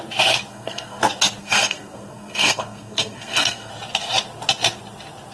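Hand-held vegetable peeler scraping the skin off a raw potato: about a dozen short, faint strokes at an uneven pace.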